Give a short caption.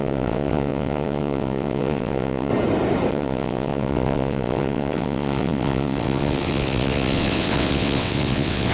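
A rake of passenger coaches rolling past at speed, a loud steady rumble and rattle of wheels on the rails.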